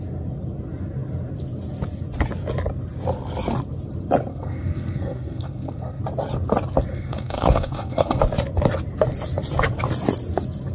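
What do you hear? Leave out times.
A cardboard shipping box being handled and opened by hand.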